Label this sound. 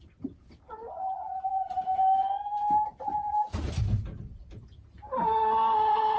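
chicken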